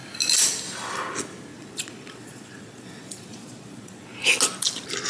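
Cold noodles being lifted and mixed with chopsticks and a metal spoon in a ceramic bowl: soft wet squishing and light clicks, mostly in a cluster near the end, with a brief rustle about half a second in.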